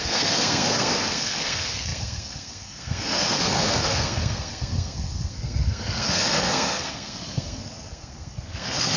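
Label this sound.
sea waves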